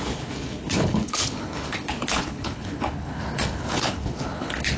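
Irregular sharp clicks and taps of hard plastic, a dozen or so, as a children's toy makeup kit and its pieces are handled.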